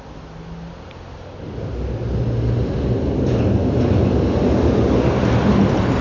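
A motor vehicle approaching close by, its engine and road noise growing louder about one and a half seconds in and then staying loud.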